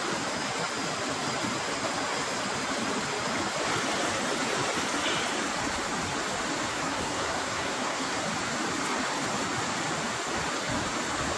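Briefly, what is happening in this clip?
Shallow rocky stream rushing over stones, a steady, even rush of water.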